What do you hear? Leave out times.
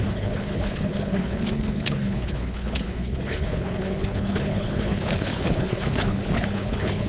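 Off-road vehicle engine pulling up a rough dirt trail, heard from inside the cab, its pitch rising and falling repeatedly with the throttle. Frequent short clicks and rattles from the cab and loose items jostling over the bumps.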